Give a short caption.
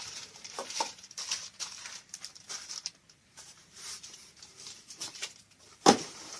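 Cardboard box and packaging being handled while a chainsaw is unboxed: irregular rustling, scraping and crinkling of cardboard flaps and plastic.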